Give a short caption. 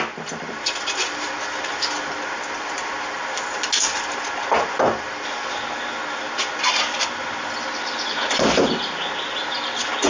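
Metal clicking, clinking and scraping as small transformers are broken apart for their copper windings.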